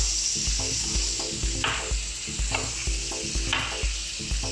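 Knife dicing a tomato on a wooden chopping board, its blade tapping the board at an irregular pace, over a steady sizzle of blacktail bream frying in a pan.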